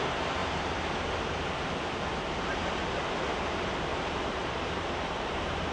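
Steady rushing noise of the sea, like surf heard from above, with a constant low rumble underneath.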